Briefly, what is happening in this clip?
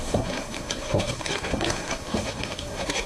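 Plastic-gloved hands working crumbly pastry dough of flour, butter and water in a metal bowl: a faint, irregular patter of small crackles and scrapes as the crumbs begin to come together.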